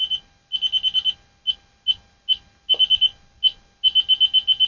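Laser distance measure in continuous measure mode beeping as it is slid along to take new readings: short high beeps, some single and some in quick runs of about nine a second, becoming an unbroken run from about four seconds in. A faint tick about three seconds in.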